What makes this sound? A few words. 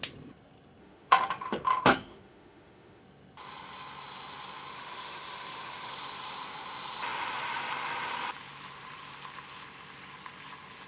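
boiling caramel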